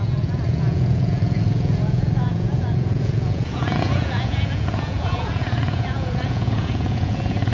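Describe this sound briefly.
Busy street-market ambience: motorbike engines running past on the road under steady background chatter of voices.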